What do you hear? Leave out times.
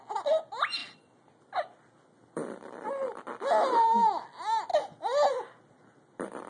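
Baby laughing in short bursts of high, squealing giggles, answering spells of breathy, hissing funny noises made by a man.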